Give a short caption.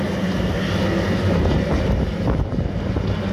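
Kyotei racing boats' two-stroke outboard engines droning at speed.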